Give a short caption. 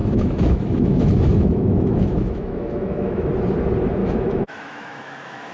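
Tyre and road noise inside the cabin of an electric Tesla on the move. It starts as a loud low rumble.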